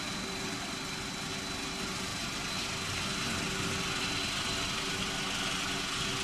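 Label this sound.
factory machinery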